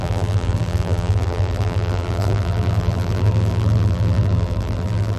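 Vehicle engine running steadily as it drives across a field, heard from the driver's seat: a low drone with a fast, even pulse.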